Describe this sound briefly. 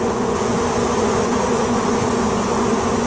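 A swarm of honey bees buzzing as a dense, steady hum while they crowd into a hive box.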